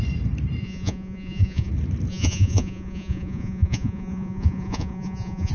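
A few sharp clicks and snaps of squash stems and leaves being handled and cut during harvesting, over a steady low rumble.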